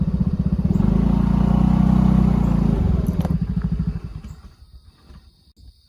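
SYM motorcycle engine idling, picking up speed for about two seconds, then dropping back and dying away as it is switched off about three and a half seconds in, with the bike parked.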